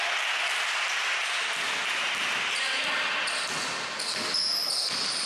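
Basketball bouncing on a wooden court as a player dribbles up the floor: a run of short knocks from about one and a half seconds in, over a steady hiss of noise in the hall.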